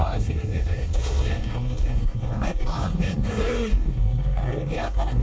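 Car cabin noise while driving: a steady low engine and road rumble, with voices talking over it.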